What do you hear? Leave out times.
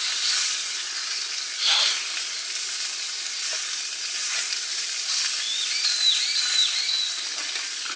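Steady sizzle of a ham, cheese and sausage sandwich frying in butter, with a few sharp knocks and short high chirps now and then.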